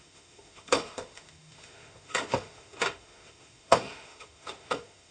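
Irregular sharp metallic clanks and knocks, about half a dozen, from metal parts being handled and knocked together while a Simson exhaust and header pipe are fitted to a Puch E50 moped engine.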